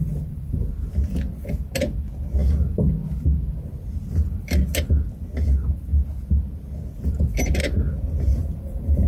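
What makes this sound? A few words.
piston rewind tool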